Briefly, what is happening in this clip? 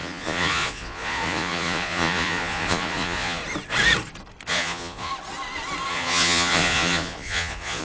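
Electric motor and gears of a radio-controlled rock crawler whining and squealing.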